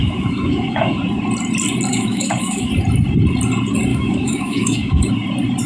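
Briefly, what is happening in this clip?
Water poured from a brass lota, trickling and splashing onto a small metal idol and rose petals in a plastic tub, with a few soft knocks.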